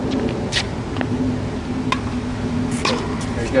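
Tennis balls struck by rackets during a volley drill: a few sharp pops spaced about a second apart, the loudest about halfway through, over a faint steady hum.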